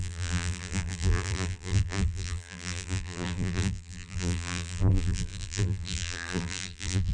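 A new pleated cabin air filter being pushed into the plastic filter housing of a VW Touran MK1: irregular scraping and clicking of the filter frame against the plastic, with dull knocks as it is worked into place.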